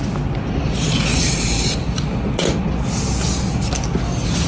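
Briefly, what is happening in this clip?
Utility knife blade drawn along an acrylic ruler, slicing through pattern paper in several short rasping strokes to trim an edge.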